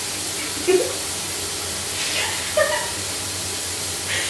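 Shower running behind the curtain, a steady hiss of water spray, with a few short laughs and vocal sounds over it.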